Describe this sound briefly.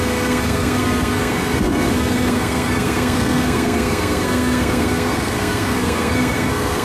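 Shredded-paper baling press running: a steady machine hum with a few constant tones, one of them pulsing on and off.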